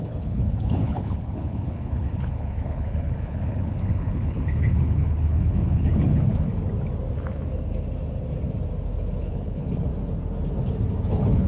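Wind rumbling on the microphone, with the splashing of a large hooked carp thrashing its tail at the surface in shallow water as it is played in. The loudest swells come midway and again near the end.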